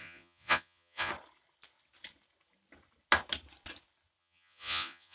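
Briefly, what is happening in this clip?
Garadu (yam) cubes deep-frying in a steel kadai: irregular crackling and spitting of the hot oil, with sharp clicks and scrapes of a metal slotted spoon against the pan as the pieces are stirred and lifted. A few clicks stand out much louder than the rest.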